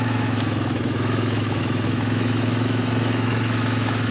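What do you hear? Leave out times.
Suzuki KingQuad ATV engine running steadily while riding over sand.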